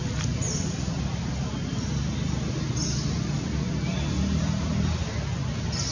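Short, high chirping calls about once a second over a steady low outdoor rumble.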